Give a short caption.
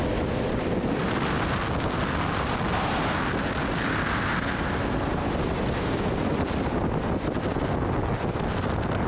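Heavy wind rushing over the microphone of a sport motorcycle riding at road speed, with the engine faintly heard beneath it as a low steady tone.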